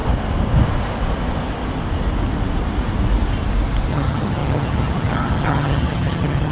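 Steady street noise: a low rumble of traffic, with a brief high squeal about two and a half seconds in.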